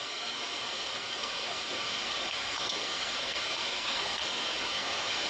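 Computer keyboard keystrokes: about five sparse, sharp key clicks, in the second half, over a steady faint hiss.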